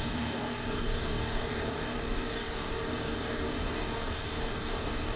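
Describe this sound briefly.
2TE10M diesel locomotive's 10D100 two-stroke opposed-piston diesel engine running steadily, with a steady hum that holds one pitch throughout.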